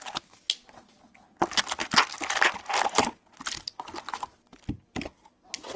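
Packs of 2019-20 Upper Deck SP Authentic hockey cards being lifted out of their cardboard hobby box and set down in stacks: crinkling of the foil pack wrappers with taps and scrapes of cardboard, in several bursts, the longest about one and a half seconds in.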